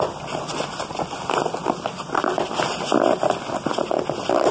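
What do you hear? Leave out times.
Rustling and scraping of a fabric feeding-tube backpack and its plastic tubing being handled, in irregular short scuffs.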